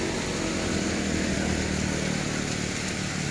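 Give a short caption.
Motorcycles passing by on the road.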